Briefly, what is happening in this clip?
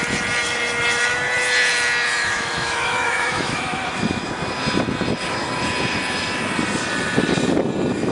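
Glow-engine RC helicopter flying, its engine and rotor whine rising and falling in pitch as it manoeuvres, with strong wind buffeting the microphone.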